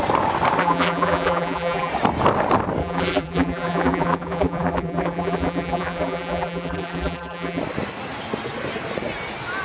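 Strong gusty wind buffeting the microphone, with indistinct voices under it and a few sharp knocks about one and three seconds in.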